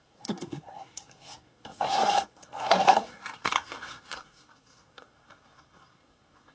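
A sheet of patterned craft paper rustling and crinkling as it is handled and lifted off a die-cutting plate: a few short scratchy rustles, the loudest about two and three seconds in, fading out after about four and a half seconds.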